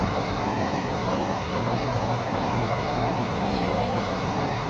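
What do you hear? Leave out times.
Irish Rail 22000 Class InterCity diesel railcar standing at the platform, its underfloor engines and ventilation giving a steady hum with a faint low tone.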